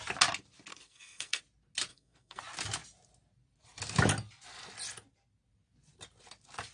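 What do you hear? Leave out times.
Hard plastic casing and loose panel of an electric fan heater being handled on a workbench: scattered knocks, clicks and scrapes.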